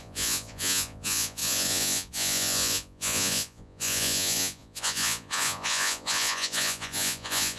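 Aerosol can of matte black spray paint hissing in a series of short bursts with brief gaps between them, the longest lasting up to about a second, the bursts getting shorter and quicker after about five seconds.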